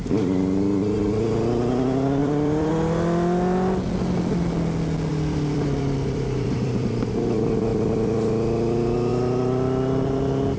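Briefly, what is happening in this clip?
Sport motorcycle engine pulling through the gears: the note climbs and drops back with each upshift a few times, eases off and picks up again part-way through.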